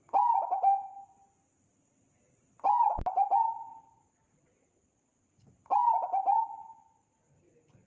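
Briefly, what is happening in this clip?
Zebra dove (perkutut) cooing.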